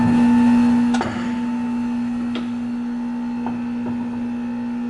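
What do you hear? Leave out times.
Electric motor of a Hunter Revolution tire changer running with a steady hum.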